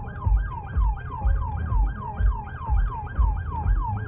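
Police car siren in a fast yelp: a rapid rising-and-falling wail repeating about four times a second, with a low pulsing thump about twice a second underneath.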